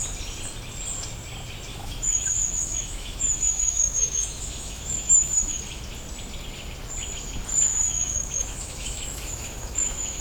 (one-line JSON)
{"title": "a biking route near Biedrusko - forest ambience", "date": "2012-09-02 13:43:00", "description": "very rich, playful, intricate forest ambience, yet not possible to enjoy due to distant motorbikes...", "latitude": "52.53", "longitude": "16.95", "altitude": "69", "timezone": "Europe/Warsaw"}